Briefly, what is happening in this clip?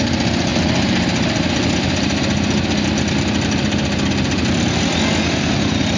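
ATV (quad bike) engines running steadily while a quad stuck in a muddy ditch is towed out on a strap.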